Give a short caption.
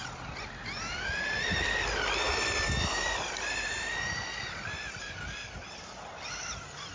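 Electric motor whine of a Kyosho Turbo Optima RC buggy running on a Tamiya Superstock RZ motor as it drives laps on tarmac.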